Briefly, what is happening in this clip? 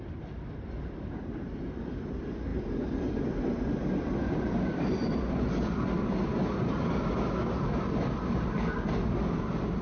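Kawasaki R68A subway train pulling into a station: steel wheels rumble and clatter on the rails, getting louder as the cars pass close by, with wheels squealing.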